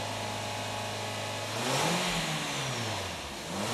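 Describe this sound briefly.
2008 Nissan X-Trail's 2.5-litre four-cylinder petrol engine revved while parked.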